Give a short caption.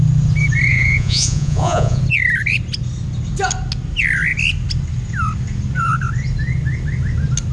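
Black-tailed white-rumped shama (murai batu) singing in its cage: runs of quick, repeated falling chirps and whistled phrases, over a steady low hum.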